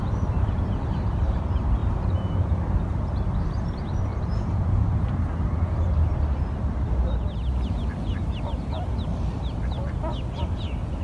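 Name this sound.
duckling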